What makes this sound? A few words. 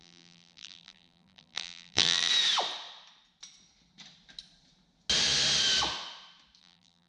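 power tool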